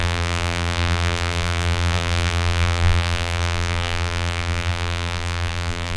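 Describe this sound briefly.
Steady rain falling and pattering on surfaces, over a low steady rumble, with a few short bird chirps scattered through.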